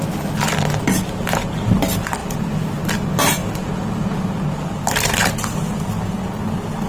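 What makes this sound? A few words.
knife scraping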